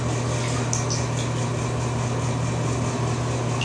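Steady indoor room noise with an even low hum and a couple of faint clicks.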